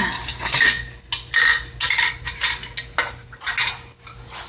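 Clear drinking tumbler being handled, its lid and straw knocking and clinking against it: a string of sharp clinks, the ones about a second and one and a half seconds in ringing briefly.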